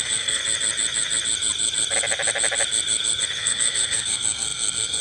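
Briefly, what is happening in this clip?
Bullfrogs calling in a rice field.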